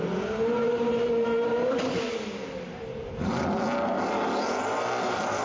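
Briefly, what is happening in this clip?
Turbocharged Ford Mustang GT V8 revving.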